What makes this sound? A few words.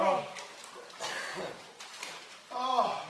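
water splash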